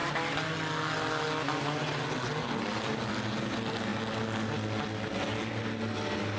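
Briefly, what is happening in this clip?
Several compact stock cars racing on a dirt oval, their engines running together and rising and falling in pitch as they accelerate and lift around the track.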